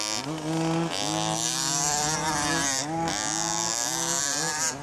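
HPI Baja 1/5-scale RC cars' 26cc two-stroke petrol engines running and revving, the pitch rising and falling with the throttle, with several quick throttle blips near the end.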